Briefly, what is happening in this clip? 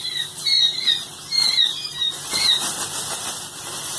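Quail chicks peeping: many short, high chirps repeating throughout, over the rustle of pine wood shavings being scooped by hand.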